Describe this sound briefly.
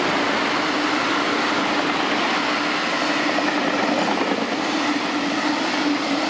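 JR Freight EF510 electric locomotive hauling a container freight train through a station without stopping.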